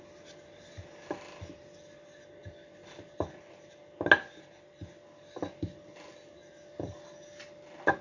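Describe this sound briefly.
Irregular knocks and clinks of kitchen utensils and dishes being handled and set down, about a dozen spread unevenly.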